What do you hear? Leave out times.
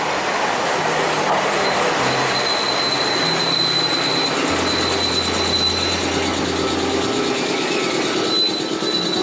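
Tama Densha electric train pulling in alongside a station platform.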